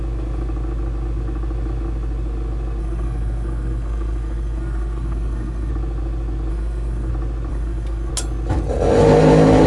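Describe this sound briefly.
Lennox pulse furnace on a trial for ignition: the purge blower hums steadily.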